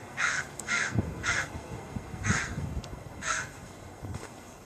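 A bird giving a series of short, harsh calls, six in all, quick at first and then about one a second, with a few low thumps underneath.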